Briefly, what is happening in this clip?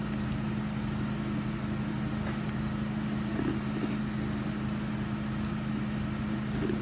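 A steady low machine hum.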